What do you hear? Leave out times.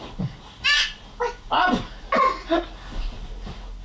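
A toddler babbling and squealing in short, high-pitched bursts.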